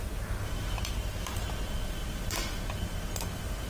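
About seven sharp computer-mouse clicks at irregular spacing, over a low steady hum.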